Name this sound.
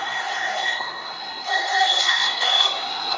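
streetcar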